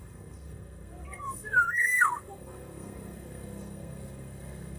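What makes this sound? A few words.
oriole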